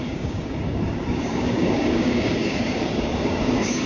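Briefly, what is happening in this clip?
Passenger train coaches rolling past close by as the train pulls out: a steady loud rumble of wheels on rail, with faint high wheel squeal and a few short high hissing bursts.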